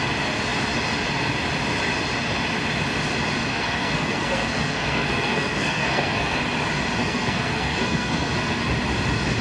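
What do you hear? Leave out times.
A train rolling past at the line side, its steel wheels clattering over the rails in a steady, unbroken run, with a thin steady whine above the rumble.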